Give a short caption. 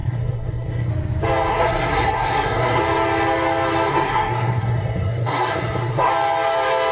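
Union Pacific SD70ACe-led freight train approaching.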